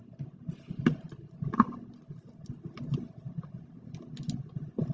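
Hands kneading and squeezing fluffy slime with Orbeez in it, in a plastic bowl: irregular squishes and small sticky pops, the loudest a little under two seconds in.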